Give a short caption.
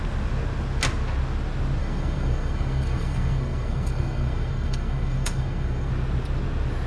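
Trailblazer SS's turbocharged 6.0 L LS2 V8 idling steadily on a hub dyno: an even low drone that does not rise or fall. A few sharp clicks sound over it.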